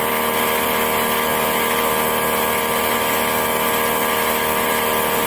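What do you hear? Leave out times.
Small airbrush compressor from a budget nail-salon airbrush kit running with a steady motor hum while paint is sprayed.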